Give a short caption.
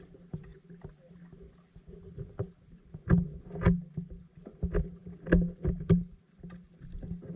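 Sound picked up underwater by a submerged camera: irregular sharp clicks and knocks, some in quick clusters, over a steady low hum.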